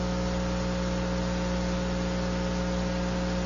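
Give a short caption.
Steady electrical hum: several unchanging tones over a faint hiss, with no change throughout.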